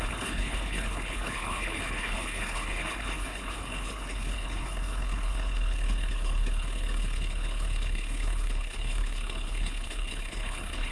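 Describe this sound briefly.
2014 KTM 300 XC single-cylinder two-stroke dirt bike engine running on the road under way.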